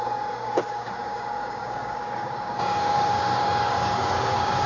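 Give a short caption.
Hot-air blower and fans of a Zhuomao ZM-R5860C BGA rework station running during chip removal: a steady rush of air with a high fan whine.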